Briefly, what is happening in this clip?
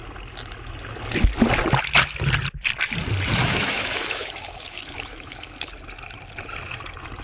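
Water rushing and bubbling over a GoPro camera held underwater alongside a boat, heard from below the surface.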